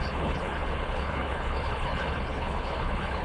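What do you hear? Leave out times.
Passenger train carriage running steadily along the track, heard from inside by the window: a continuous low noise of wheels on rails and rushing air.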